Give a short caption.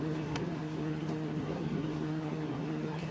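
Steel pieces clinking and knocking against a Vulcan anvil as they are handled and set in place, over a steady machine hum.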